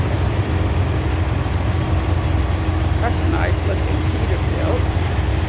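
Semi truck's diesel engine idling steadily: a deep, constant low rumble with a steady hum above it. Faint voices come in about halfway through.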